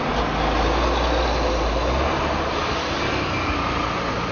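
Heavy traffic heard from a Honda CG 150 Titan motorcycle moving slowly past a large truck on a wet road: a deep, steady engine rumble, strongest in the first two seconds or so, over a hiss of traffic and road noise.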